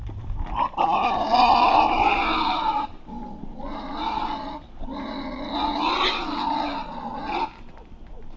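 Wild boar squealing and growling loudly in three long, rough bouts, the second one short.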